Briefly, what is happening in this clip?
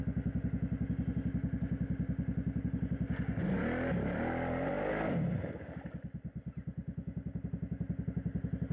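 Kawasaki Brute Force 750's V-twin engine running steadily.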